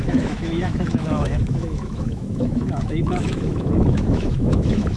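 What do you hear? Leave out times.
Wind buffeting the microphone on a jet ski at sea: a continuous low rumble that surges and eases in gusts, with the sea washing around the hull.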